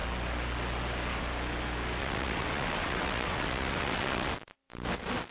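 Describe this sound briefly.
Loud, steady rushing noise with a low hum underneath, carried over the aircraft's 5.8 GHz analog FPV video link, cut by about six brief sudden dropouts.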